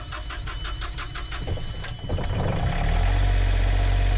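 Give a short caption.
Westerbeke marine generator being started for a short run to circulate fresh oil into the new, empty filter. A steady high tone sounds.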